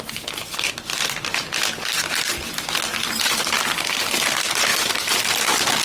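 Paper rustling and crinkling as hands handle and crumple it: a dense run of small crackles that gets busier after the first couple of seconds.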